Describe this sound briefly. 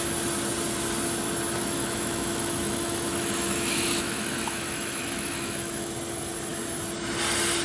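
Shop vacuum running steadily with a constant hum, its suction drawn through a large corrugated hose.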